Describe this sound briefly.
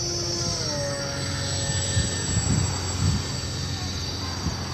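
Radio-controlled model seaplane's motor droning as it flies overhead.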